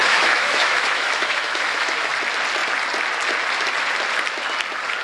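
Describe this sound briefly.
Concert audience applauding as a string orchestra's last chord ends.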